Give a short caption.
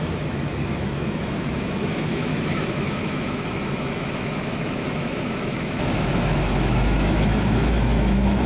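Hong Kong double-decker tram running along the street, heard from on board as a steady running noise.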